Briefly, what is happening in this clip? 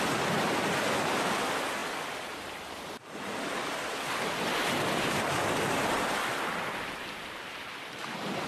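Heavy ocean surf crashing on a rocky lava shoreline.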